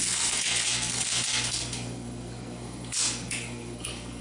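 Teeth biting and chewing a frozen ice pop with a crunchy, icy texture: a quick run of crisp crunches in the first two seconds, then a few single crunches as the bite is chewed.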